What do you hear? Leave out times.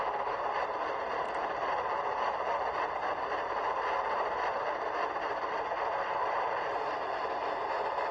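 Static from a portable AM radio tuned to 1340 kHz, coming through its speaker as a steady, rough noise without a break.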